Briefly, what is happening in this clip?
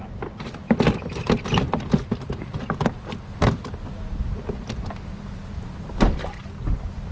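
Irregular knocks, rustling and splashing as fish are handled in a plastic bag and a plastic weigh-in basket, over a low rumble of wind on the microphone.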